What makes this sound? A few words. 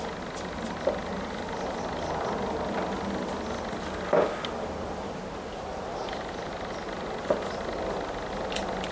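paintbrush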